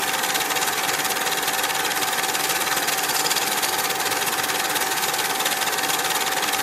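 Steady mechanical whirring with a fine rapid clatter and a constant high hum, as of a film projector running.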